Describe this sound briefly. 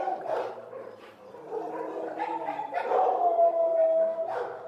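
Many shelter dogs barking at once in a kennel block, a dense, continuous din, with a few drawn-out higher calls rising above it.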